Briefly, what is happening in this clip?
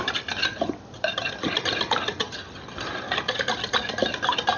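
Wire whisk beating a wet ricotta, milk and egg mixture in a stainless steel bowl: a steady, rapid clatter and scrape of the wires against the metal sides.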